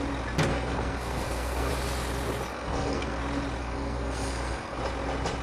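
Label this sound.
engine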